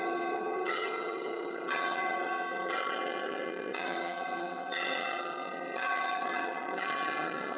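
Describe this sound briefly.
Church bells pealing.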